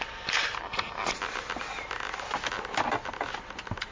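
Scattered clicks and rustles of handling, with button presses on a handheld Foxwell NT630 diagnostic scan tool.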